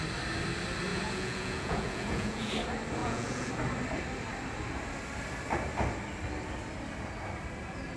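Tobu Ryomo limited express electric train pulling out of the platform, its cars running past with wheels clacking over rail joints as the last car goes by. The rumble then eases as the train draws away.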